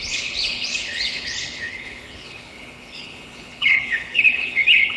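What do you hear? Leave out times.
Birds singing.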